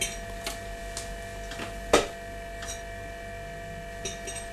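A steady low hum with a few light clicks and one louder knock about two seconds in.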